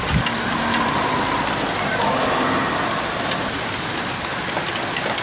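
Rain falling steadily in a thunderstorm: an even hiss with scattered ticks of drops.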